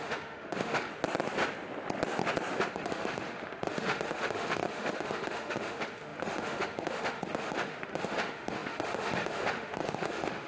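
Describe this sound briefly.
Multishot compound firework cake firing continuously: a dense, unbroken run of shots and aerial bursts.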